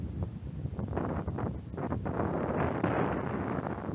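Snow hissing and scraping under a person glissading down a snowfield on their backside. It swells over about two seconds and dies away right at the end as they come to a stop.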